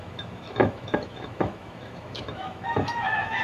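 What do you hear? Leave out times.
A rooster crowing.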